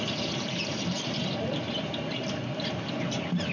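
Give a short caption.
A steady hiss with scattered light knocks and a few short high chirps, as solid vegetable fat is squeezed out of a plastic packet into a large aluminium cooking pot.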